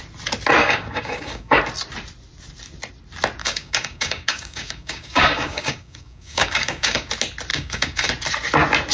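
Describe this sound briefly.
A deck of reading cards being shuffled by hand: scattered card clicks with a few sharper slaps of the deck.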